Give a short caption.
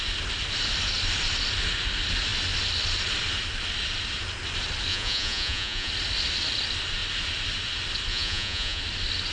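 Wind rushing over the microphone of an old GoPro during a downhill ski run, a steady low rumble, with the hiss of skis sliding over packed snow rising and falling.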